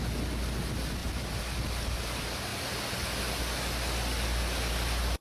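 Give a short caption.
Steady rush of wind and water with a deep rumble beneath it, heard aboard a motor boat underway.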